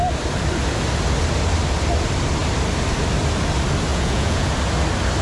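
Loud, steady rush of churning water from the river rapids channel, heard from aboard a round rapids raft.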